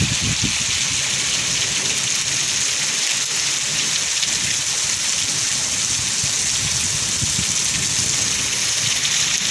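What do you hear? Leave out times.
Heavy rain falling steadily on fields and muddy ground, an even, unbroken hiss of a downpour.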